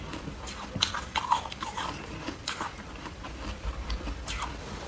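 Soft, crumbly 'cotton' ice being chewed: irregular crunches and crackles, with a few sharper ones about a second in and near the end.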